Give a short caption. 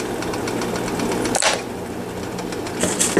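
Scattered clinks and knocks against a metal cooking pot, with rustling handling noise between them over a faint steady hum.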